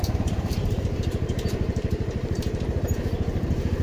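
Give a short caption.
Motorcycle engine idling with a steady, fast, even putter.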